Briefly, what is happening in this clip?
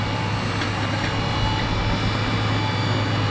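Fendt 939 Vario tractor engine running steadily under load while pulling a seed planter, with a high whine over the engine hum.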